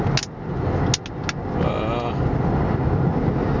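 Steady low road-and-engine rumble heard from inside a moving car's cabin, with a few sharp clicks in the first second and a half.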